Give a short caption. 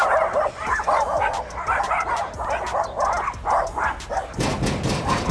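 Several dogs barking in a rapid, overlapping run of barks.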